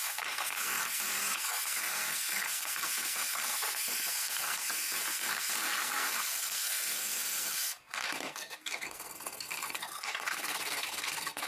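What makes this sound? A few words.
wire brush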